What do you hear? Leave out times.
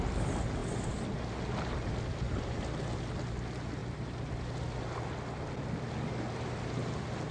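Wind buffeting the microphone by the open sea, a steady rushing noise with a constant low drone underneath.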